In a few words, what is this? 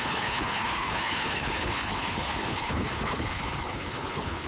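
highway traffic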